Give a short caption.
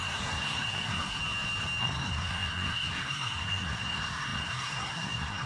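A pair of A-10 Thunderbolt II jets' TF34 turbofan engines climbing away after takeoff: a steady high whine over a low rumble, slowly fading.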